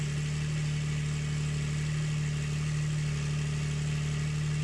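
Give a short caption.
Porsche 992's turbocharged flat-six idling steadily through an Akrapovic aftermarket exhaust: an even, deep purr that holds one pitch throughout, with no revving.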